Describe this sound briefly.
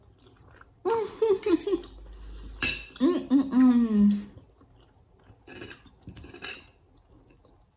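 Knife and fork clinking and scraping on a plate, with chewing.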